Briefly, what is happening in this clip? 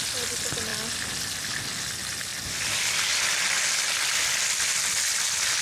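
Flour-coated fish frying in hot oil in a pan.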